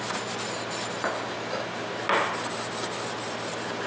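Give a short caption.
Steel wool scrubbing the steel handles of old pliers, a faint steady rubbing.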